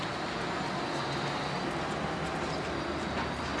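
Steady rumble of nearby vehicle traffic with no distinct events, a person's voice starting just before the end.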